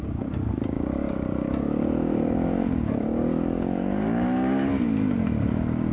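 Yamaha WR250 dirt bike's single-cylinder four-stroke engine running while riding a dirt track, its pitch wavering with the throttle. It climbs for over a second from about three and a half seconds in, then drops off quickly at about five seconds.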